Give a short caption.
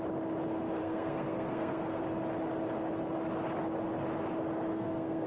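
Electric motor and propeller of a home-built RC airplane running at a steady throttle: a constant even hum over a rush of wind noise.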